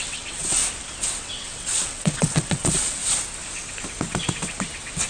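Hands patting and scraping loose dry soil: a cluster of soft taps about halfway through, and another a couple of seconds later.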